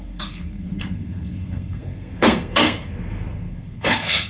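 Metal chopsticks and spoons clicking against dishes on a metal tray while eating: a sharp click about half a second in, two close together past the middle, and a longer clatter near the end, over a steady low hum.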